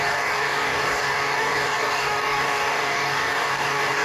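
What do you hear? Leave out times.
A CNC-converted general-purpose lathe running, its inverter-driven spindle turning a metal workpiece against a carbide tool: a steady hum and gear-train whine made of many fixed tones that holds level throughout.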